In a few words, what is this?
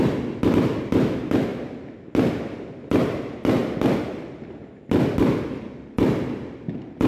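fireworks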